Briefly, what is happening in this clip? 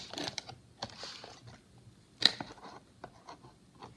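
Cardboard toy box handled and torn open by hand: scattered crinkles, scrapes and taps.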